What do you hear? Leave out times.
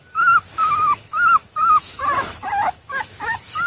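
Nearly three-week-old puppies whimpering and squeaking in a long run of short, high cries.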